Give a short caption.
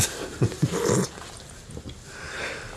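A Rottweiler making short dog sounds close by as it noses into a blanket: a few spaced bursts.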